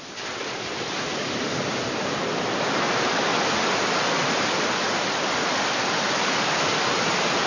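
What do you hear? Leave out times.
Heavy ocean waves surging and washing in.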